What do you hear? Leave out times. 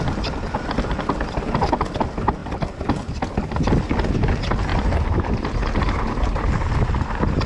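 Commencal Meta mountain bike riding down a trail: tyres rolling over the dirt, with a constant clatter of chain and frame rattles.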